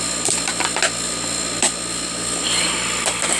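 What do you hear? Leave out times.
A steady low mechanical hum with a fast regular pulse underneath.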